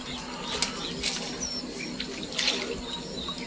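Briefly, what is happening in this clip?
Lakeshore ambience: small birds chirping and water lapping gently at a rocky shore.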